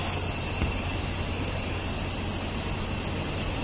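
Steady, high-pitched drone of a field insect chorus, with nothing else standing out.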